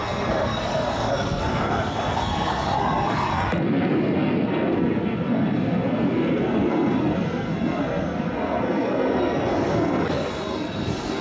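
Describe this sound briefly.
Jet engines of four F-16 fighters flying in close formation, a loud continuous roar as they pass overhead.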